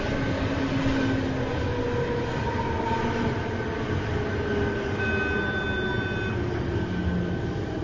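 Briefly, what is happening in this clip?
A CityElefant electric train running, heard from inside the driver's cab.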